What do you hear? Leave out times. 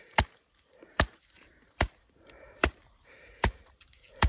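Gloved hand tapping on an avalanche shovel blade laid on top of an isolated snow column.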